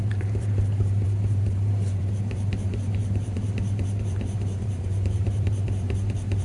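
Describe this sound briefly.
Faber-Castell Polychromos coloured pencil scratching on hot-press watercolour paper in quick, short, repeated shading strokes, with a steady low hum underneath.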